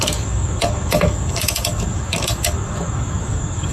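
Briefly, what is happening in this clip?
Socket ratchet clicking in short, separate spurts as the rear brake caliper bolts are tightened.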